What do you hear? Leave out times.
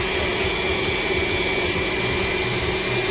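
Electric countertop blender running at speed, churning a coconut smoothie.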